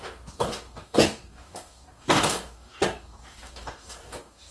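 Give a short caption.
Household cleaning clatter: irregular knocks, bumps and clunks of things being moved and set down.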